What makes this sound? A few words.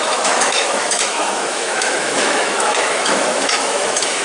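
frying pan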